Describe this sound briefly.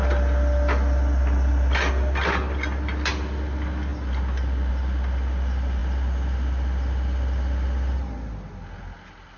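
Komatsu crawler excavator's diesel engine and hydraulics running hard while working a dump truck.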